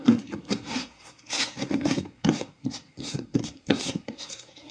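Hands handling a plastic cup against a plastic protein tub: a run of irregular rustles, scrapes and knocks, about three a second, starting suddenly.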